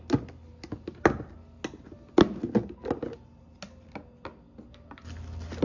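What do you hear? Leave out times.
Uncooked rice grains poured into a plastic rice container.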